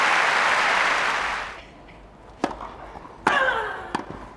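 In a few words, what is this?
tennis rally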